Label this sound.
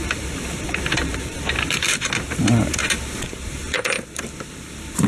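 wiring handling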